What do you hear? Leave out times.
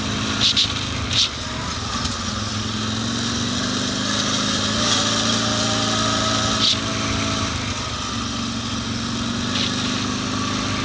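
Quad bike (ATV) engine running steadily under way on a rough, potholed road, its pitch rising and falling a little with the throttle.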